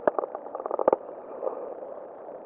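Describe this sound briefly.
Handling noise close to the microphone as hands unhook a fish from fly line.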